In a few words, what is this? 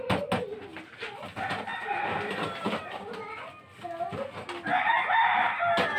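chicken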